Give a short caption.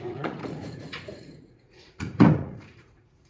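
A few sharp knocks and thumps from handling a pedal boat's canopy frame and straps against the boat.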